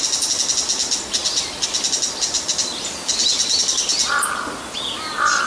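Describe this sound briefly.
Female bull-headed shrike giving harsh alarm calls in short runs.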